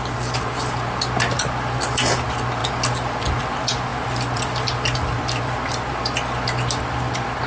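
Mouth sounds of eating ripe mango: scattered small wet clicks and smacks of chewing at irregular intervals, over a steady low hum.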